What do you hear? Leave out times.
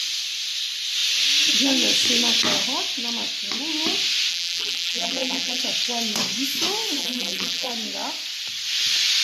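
Grated carrot, onion and ground beef sizzling in oil in a nonstick frying pan while a metal spoon stirs and scrapes against the pan. The sizzle swells and fades in long surges, with scattered scraping clicks.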